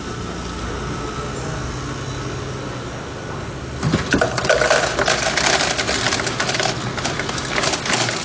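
Countertop ice dispenser dropping ice cubes into a plastic cup: a dense, clattering rattle that starts about halfway through and stops just before the end. Before it there is only a steady low hum.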